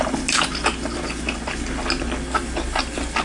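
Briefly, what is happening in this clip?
A person chewing a mouthful of food with the mouth closed: irregular wet clicks and smacks.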